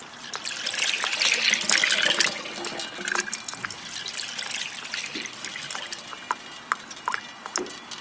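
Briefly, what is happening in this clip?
A cloth being hand-washed in a plastic basin of soapy water: wet squelching and sloshing as it is kneaded and squeezed, and water streaming back into the basin as the cloth is lifted.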